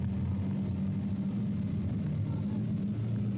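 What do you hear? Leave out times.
Car engine running steadily with a low, even hum; its pitch shifts slightly a couple of times.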